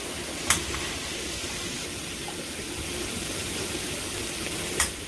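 A kitchen knife knocking twice on a plastic cutting board while dicing onion, once about a second in and again near the end, over a steady high hiss.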